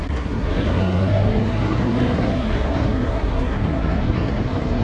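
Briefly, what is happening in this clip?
CFMOTO 250SR single-cylinder motorcycle engine under way over steady wind and road noise.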